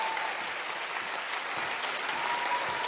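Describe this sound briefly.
Concert hall audience applauding steadily.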